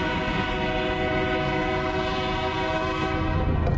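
Train horn blowing one long, loud blast, a steady chord of several notes held together, that cuts off near the end.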